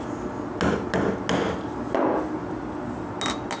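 Mallet striking a steel eyelet setting tool four times to set a scored eyelet through leather on an anvil: three quick taps about a third of a second apart, then a fourth after a short pause. Two light clicks near the end.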